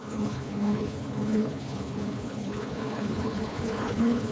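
A honeybee buzzing: a steady, low hum that wavers slightly in pitch.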